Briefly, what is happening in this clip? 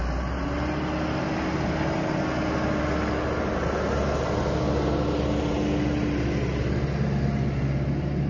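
Farm tractor's diesel engine running steadily under load as it pulls a ripper through dry ground.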